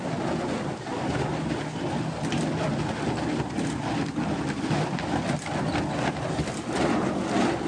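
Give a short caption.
Flaming fire poi spun on chains, a steady rushing whoosh of burning wicks swinging through the air, with faint scattered clicks.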